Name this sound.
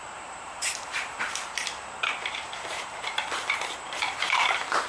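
spray can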